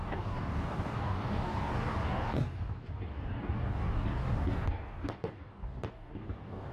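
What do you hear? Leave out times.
Aerial fireworks display heard from a few hundred yards away.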